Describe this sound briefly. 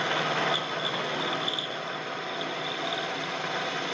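An end mill taking light cuts in aluminum on a vertical milling machine: the spindle runs steadily under the hiss of the cut.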